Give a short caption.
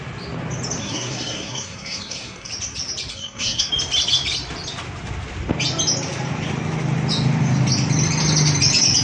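Many caged birds chirping and twittering together in quick, overlapping calls, with wing flaps now and then.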